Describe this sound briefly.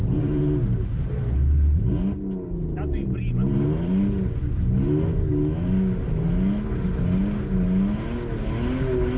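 Drift car's engine heard from inside the cabin, revving up and easing off over and over, its pitch rising and falling.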